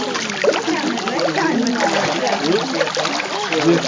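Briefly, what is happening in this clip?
Several people talking at once in an indistinct, overlapping chatter.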